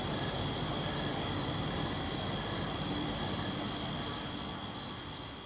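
A steady chorus of crickets and other insects, fading away near the end.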